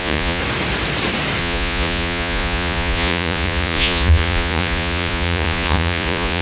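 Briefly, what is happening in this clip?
Rain falling steadily.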